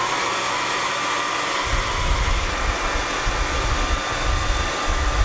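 Revlon 1875W infrared hair dryer switched on at warm heat and high speed: the motor spins up with a brief rising whine at the start, then blows with a steady loud rush of air and a faint steady whine. A low rumble comes and goes from about one and a half seconds in.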